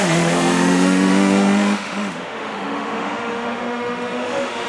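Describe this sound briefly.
Opel Ascona rally car engine at full throttle, coming close, its pitch dropping and climbing again at gear changes.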